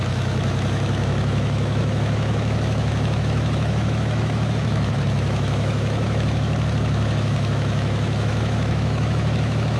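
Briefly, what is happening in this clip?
Rolls-Royce Merlin V12 aero engine running on a ground test stand, a loud, steady, deep idle.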